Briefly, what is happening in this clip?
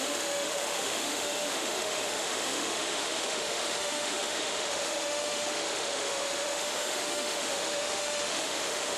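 Oscillating fan crop sprayer running while spraying: a loud, steady rush of fan-blown air and spray over a constant mid-pitched hum.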